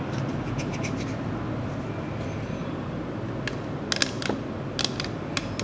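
Hard plastic clicks and rattles from hands handling a Play-Doh soft-serve ice cream machine toy, with a quick run of sharp clicks in the second half, over a steady background hiss.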